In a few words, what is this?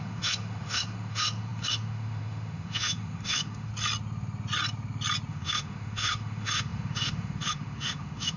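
knife scraping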